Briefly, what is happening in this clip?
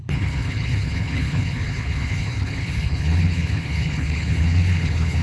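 Supercharged LS3 V8 of a Pontiac GTO idling and revving hard, its pitch rising and falling again and again.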